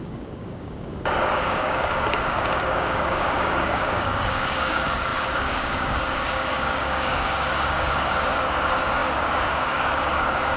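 Steady rushing road noise from a Mercedes-Benz GenH2 hydrogen fuel-cell truck on the move, with no engine note; it starts abruptly about a second in, a few faint clicks breaking through.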